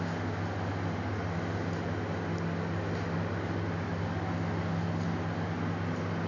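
Steady machine hum: a constant low drone over an even rushing hiss, like a fan or motor running continuously, with a few faint clicks.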